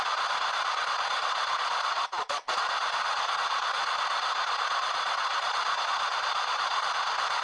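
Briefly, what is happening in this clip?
P-SB7 spirit box sweeping through radio stations, heard through an external speaker.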